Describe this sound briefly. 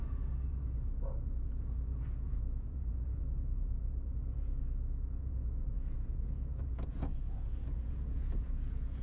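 Car engine idling steadily, heard from inside the cabin.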